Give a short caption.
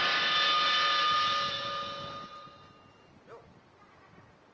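A motorhome's engine pulls away and drives past, its note rising steadily as it speeds up.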